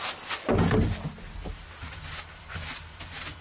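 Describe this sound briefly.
A few knocks.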